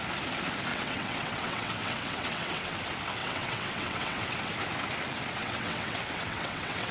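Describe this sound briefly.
Rain shower falling steadily on garden foliage and wet paving: an even hiss with a few faint drop ticks.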